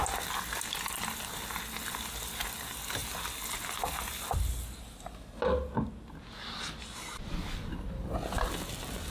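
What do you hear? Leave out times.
Broccoli, carrot and egg batter hitting hot oil in a nonstick frying pan.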